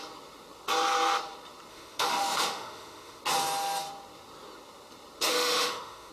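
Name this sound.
stepper motor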